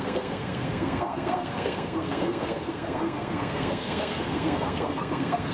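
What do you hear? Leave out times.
A freight train of open coal wagons rolls slowly through the station, with steady wheel clatter and rumble.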